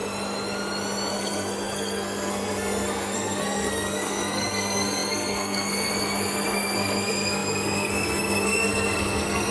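Hisense front-loading washing machine on its spin cycle: the motor whine rises steadily in pitch as the drum gathers speed, over a steady low hum.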